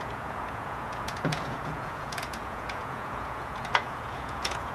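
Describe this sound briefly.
Plastic hatch cover of an RC speedboat being handled and fitted back onto the hull.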